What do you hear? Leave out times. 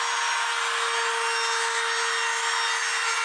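Trim router running at full speed as its bit rounds over the edges of a wooden 2x4 frame: a steady high motor whine with the hiss of the bit cutting wood.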